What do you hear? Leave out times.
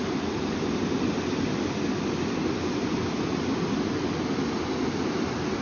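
Steady, low rushing of a flooded, rain-swollen river pouring over a weir and churning into white water.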